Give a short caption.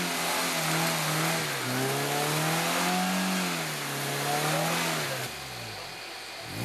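Suzuki Jimny's engine revving hard under load in deep mud, its pitch rising and falling again and again.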